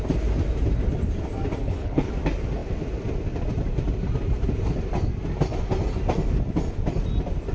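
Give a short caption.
Passenger train running at speed: a steady rumble from the coaches, with wheels clattering over rail joints.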